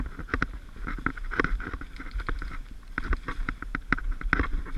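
Mountain bike being ridden over a rough trail: frequent irregular clicks and knocks from the tyres, chain and frame, over a low rumble picked up by the handlebar-mounted camera.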